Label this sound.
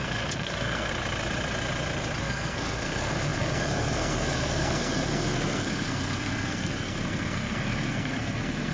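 pickup truck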